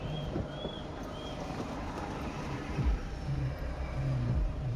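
Outdoor traffic ambience: a steady low engine rumble from nearby vehicles that gets louder about three seconds in, with three short high chirps about half a second apart near the start.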